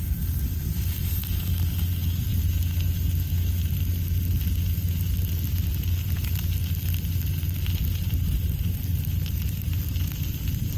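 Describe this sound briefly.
Beef steak sizzling on a small griddle pan over a wood-burning mini stove, with light crackles from the fire, over a steady low rumble.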